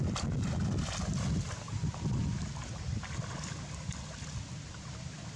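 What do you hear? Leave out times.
Wind rumbling on the microphone over water sloshing and splashing from a monkey swimming.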